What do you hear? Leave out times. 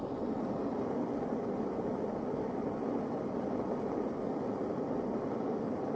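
Gas blowtorch flame running steadily against a plaster-and-cement test brick, a constant rushing hiss.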